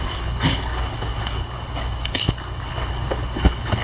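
A single sharp snip of scissors about two and a half seconds in, trimming a stray thread on an embroidered apron.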